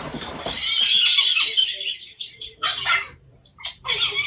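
Breathy, wheezing laughter in a few short bursts.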